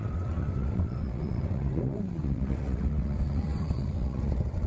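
Steady low rumble of several cruiser motorcycle engines riding slowly in a tight procession, with one engine's pitch briefly rising and falling about one and a half seconds in.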